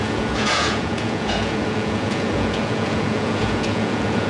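Steady mechanical hum and rumble of ventilation machinery, with a short hiss a little under a second in and a few faint clicks.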